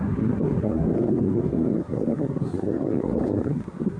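Wind buffeting the phone's microphone: a gusty, fluttering rumble that drops out briefly about halfway through.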